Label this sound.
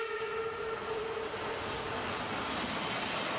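steam locomotive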